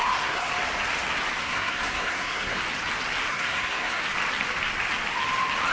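Audience applauding steadily in a concert hall after an orchestral piece.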